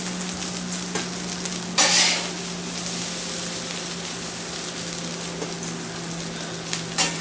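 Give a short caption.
Rice sizzling on a hot flat-top griddle.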